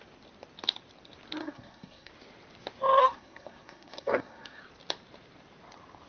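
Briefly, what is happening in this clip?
Scarlet macaws eating from a stainless steel bowl: irregular crunches and sharp clicks as their beaks crack and chew food.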